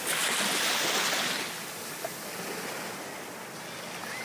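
Calm sea water lapping close by, with a louder rush of noise starting about a quarter of a second in and lasting about a second and a half.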